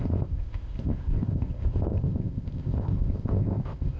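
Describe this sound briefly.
Wind buffeting the microphone.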